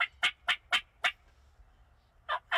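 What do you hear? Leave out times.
Wild turkey calling.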